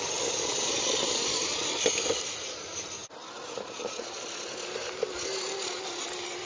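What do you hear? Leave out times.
WPL B24 GAZ 6x6 RC truck driving over rough ground, its drivetrain rattling loudly over the hum of its small electric motor.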